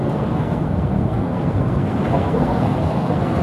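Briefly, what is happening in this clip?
Steady noise of wind on the microphone and sea water, with a container ship under way, with no distinct engine tone or impacts.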